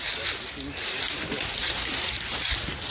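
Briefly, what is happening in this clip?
Footsteps crunching through dry leaf litter and undergrowth, with brush rustling as people walk single file, and irregular low thumps.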